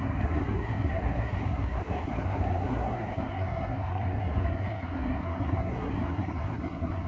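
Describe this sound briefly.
Distant rumble of a Union Pacific freight train's diesel locomotives approaching, a steady noise with no horn.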